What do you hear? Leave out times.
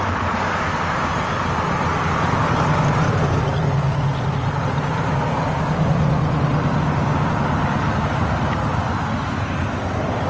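A modified Chevrolet Vega wagon's engine running at low speed with a deep, steady, low-pitched note as the car rolls slowly past.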